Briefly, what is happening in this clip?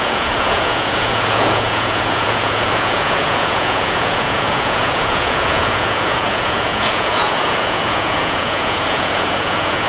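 Steady roadside food-stall ambience: a constant hiss with a low hum underneath and faint voices.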